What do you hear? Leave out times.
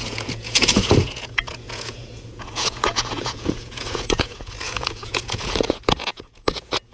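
Scattered crunching and crackling clicks close to the microphone, coming irregularly rather than at a steady pace.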